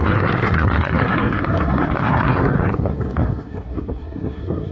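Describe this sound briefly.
Heavy wind buffeting the microphone, with the electric motors and propellers of a radio-controlled model plane buzzing overhead.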